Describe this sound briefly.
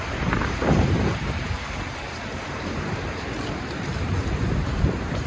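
City street traffic, cars driving past, with wind rumbling on the microphone.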